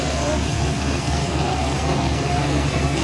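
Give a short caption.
A steady low machine hum, with faint voices in the background.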